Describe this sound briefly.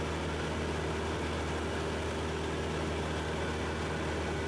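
Steady drone of a Cessna 172's piston engine and propeller in flight, heard inside the cabin, holding an even pitch and loudness throughout.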